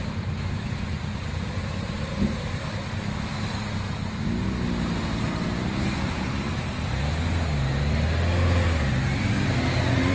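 Several motorcycle engines idling and then revving, their pitch rising as they pull away, growing louder in the second half.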